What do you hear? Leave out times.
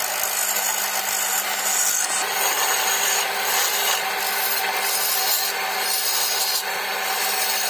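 Wood lathe running with a steady hum while a hand-held turning chisel scrapes and cuts the spinning wooden cup blank.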